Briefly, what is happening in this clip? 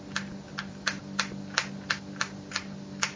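Kitchen knife slicing green beans on a wooden cutting board.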